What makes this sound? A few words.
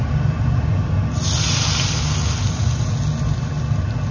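sizzling oil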